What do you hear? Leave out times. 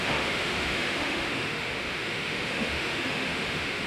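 Steady hiss of an old camcorder tape recording.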